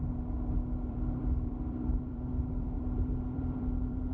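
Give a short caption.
Toyota 2GR-FE V6 engine swapped into an MR2, heard from inside the cabin, running at steady cruising revs over road and tyre noise.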